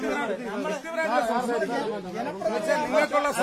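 Several men's voices talking over one another in Malayalam, with no pause, in a street argument.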